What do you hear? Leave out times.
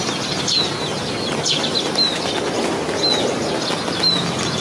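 Steady rain falling.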